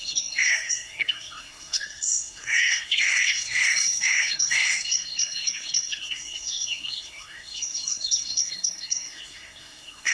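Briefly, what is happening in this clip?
Mallard duck call blown in series of rapid quacks, imitating a hen mallard to draw in drakes.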